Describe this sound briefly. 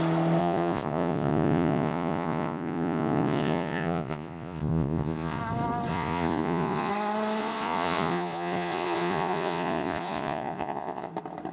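Rally cars' engines at full throttle racing uphill, revving up through the gears with a drop in pitch at each shift, rising and falling as each car comes past.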